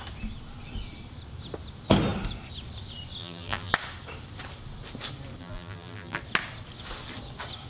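Hammer tapping nails into the pre-punched holes of a plastic weather-strip trim: several sharp knocks at uneven intervals, the loudest about two seconds in.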